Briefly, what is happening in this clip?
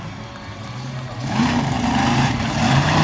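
Equalizer monster truck's engine revving hard in repeated surges, with short lifts off the throttle between them.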